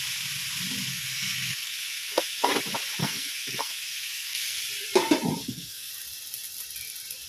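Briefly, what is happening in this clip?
Marinated pork cubes sizzling as they pan-fry in oil in a wok, with metal tongs clicking against the pan now and then as the pieces are turned.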